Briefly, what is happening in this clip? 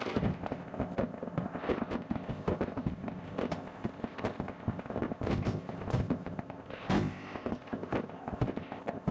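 Fireworks display: a dense, unbroken run of bangs and crackling from many shells bursting at once.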